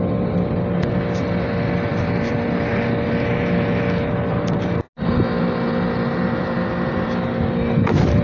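A steady mechanical hum with a clear pitch, like an engine running, drops out completely for a moment a little past halfway and then resumes. Near the end a run of sharp knocks and clicks comes in as tools work on the washing machine's plastic base.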